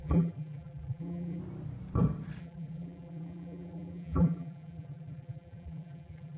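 Three throwing knives thud into a wooden stump one after another, about two seconds apart. Each strike is sharp, with a short metallic ring.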